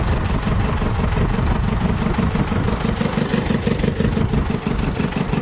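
Fishing boat's engine idling with a steady low throb.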